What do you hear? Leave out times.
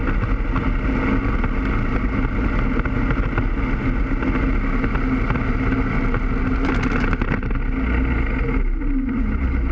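A boat's 5.7-litre V8 running hard while its radial surface-drive paddle wheel churns the water and throws spray.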